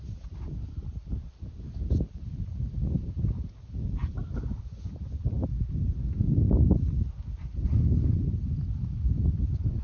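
A Wagyu calf suckling at its mother's udder: irregular low sucking, gulping and bumping sounds, loudest about two-thirds of the way in.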